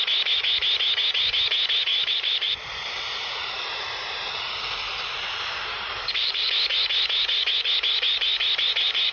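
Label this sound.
metal detector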